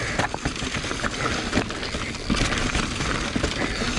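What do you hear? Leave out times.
Mountain bike riding over a rough dirt trail: steady tyre noise with the bike rattling and knocking in many small, irregular clicks.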